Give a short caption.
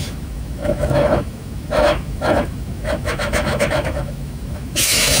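Felt-tip marker scratching on paper in short repeated colouring strokes.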